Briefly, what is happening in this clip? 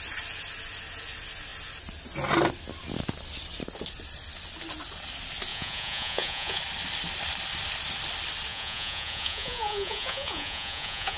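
Boiled eggs and masala frying in oil in a metal kadai over a wood fire, sizzling steadily, with a flat metal spatula scraping and clicking against the pan as it is stirred.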